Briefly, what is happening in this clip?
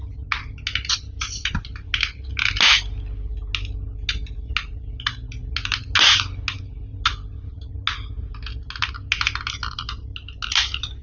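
A clear plastic blister pack being handled and peeled open by hand: scattered crackles and sharp clicks of stiff plastic, with a few louder snaps, over a low steady hum.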